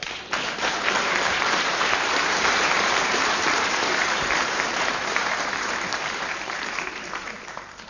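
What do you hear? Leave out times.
Studio audience applauding: a few single claps.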